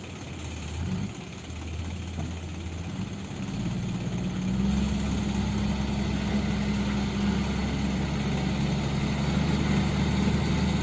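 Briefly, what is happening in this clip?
Heavy diesel engines of a mud-bogged Mitsubishi dump truck and a crawler bulldozer at its rear, running steadily and growing louder.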